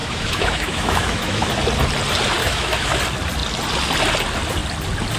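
Small waves washing and fizzing over wet sand at the water's edge, in a steady hiss.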